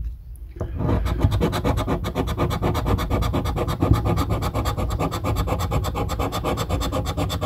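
Scratch-off latex coating on a paper lottery scratchcard being scraped away in rapid back-and-forth strokes, about ten a second, starting about half a second in.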